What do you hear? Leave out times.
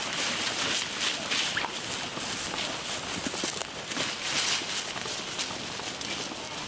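Steady rustling, scraping and crackling of a casualty drag litter being pulled through tall grass and brush by several people on foot, with their gear jostling.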